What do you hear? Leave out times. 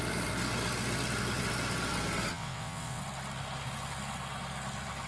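Four-cylinder Perkins diesel of a Landini tractor running steadily under load while it pulls a rotary tiller through dry soil.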